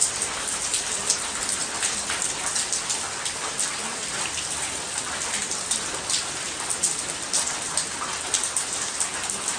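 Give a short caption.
Steady rain: a constant hiss dotted with the sharp ticks of many individual drops hitting a surface, holding an even level throughout.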